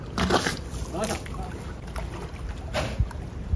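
Walrus splashing and sloshing the pool water as it swims on its back, heard as a few short splashes over a steady low hum.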